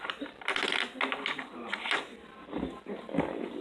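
Plastic board-game pieces clicking and clattering against a hard tabletop as they are handled: a quick rattle of clicks about a second in, then a few single knocks.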